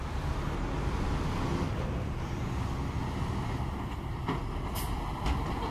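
Steady low rumble of road traffic and industrial plant noise, with a faint knock or two near the end.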